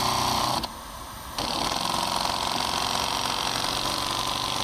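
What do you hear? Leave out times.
Microcosm M29 two-cylinder model steam engine running steadily on steam, its valve gear set to reverse.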